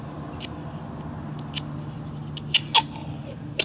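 Barcode sticker being peeled off a lawn mower blade by hand: a few sharp crackling ticks, the loudest two close together about three seconds in and another just before the end.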